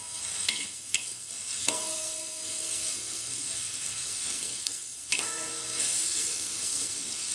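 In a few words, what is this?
frying food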